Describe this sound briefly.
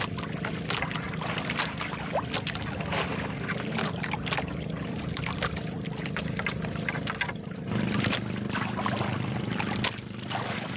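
A gill net being hauled by hand over a small boat's gunwale: frequent short rustles, scrapes and light knocks of net and hands against the hull.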